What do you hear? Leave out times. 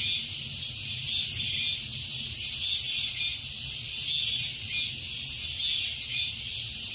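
Summer chorus of many insects in a forest: a dense, steady high-pitched buzzing with a quick pulsing trill running through it.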